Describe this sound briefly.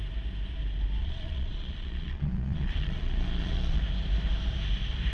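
Wind rushing over the camera microphone on a moving motorcycle, with a steady low rumble from the ride.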